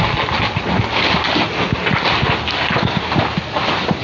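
Rough stone specimens being handled, clacking and knocking together in a string of short, irregular, faint knocks, with newspaper rustling among them.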